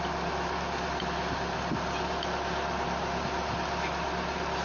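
Diesel engine idling steadily, with a few faint clicks and a soft knock about two seconds in.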